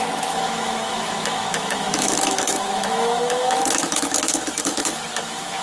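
Typing on a laptop keyboard: irregular quick key clicks, busiest in the middle stretch, over a faint steady tone.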